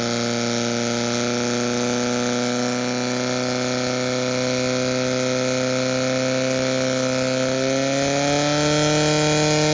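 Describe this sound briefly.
Portable fire pump engine running at high, steady revs while it pushes water through the attack hoses.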